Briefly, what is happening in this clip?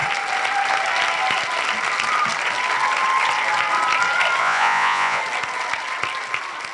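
Audience applauding and cheering.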